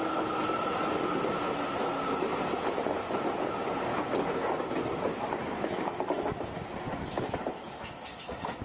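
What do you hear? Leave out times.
Seibu 40000-series electric train pulling out of a station.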